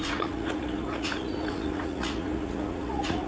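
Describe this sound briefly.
A person chewing a mouthful of poached egg on toast, with soft irregular mouth clicks, over a steady low electrical hum.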